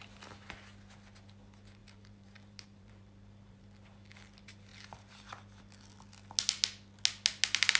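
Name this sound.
plastic packaging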